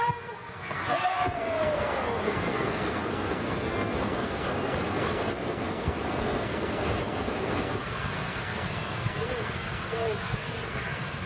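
Hot air balloon propane burners firing in a long steady blast of noise from about one and a half seconds in, easing off about seven and a half seconds in. People's voices can be heard around it, most clearly at the start and again near the end.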